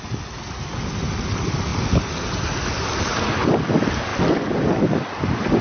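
Muddy floodwater rushing over rocky ledges in a swollen wadi, a steady wash of water noise, with wind buffeting the microphone. It grows gradually louder through the second half.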